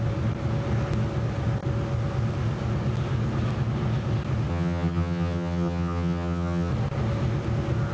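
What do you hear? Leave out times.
Steady low drone of a ship's machinery under way, with a constant hum held through it.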